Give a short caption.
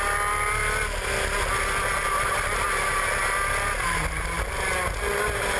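Shifter kart's two-stroke engine at racing speed, heard on board: its pitch climbs repeatedly as it revs through the gears and drops sharply at each shift or lift for a corner.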